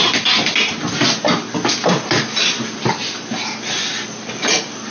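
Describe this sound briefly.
Plastic cat flap clacking and rattling in its frame as a cat pushes through it.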